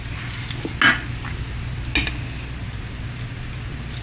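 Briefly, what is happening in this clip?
Scattered sharp clinks and taps of kitchen utensils against dishes.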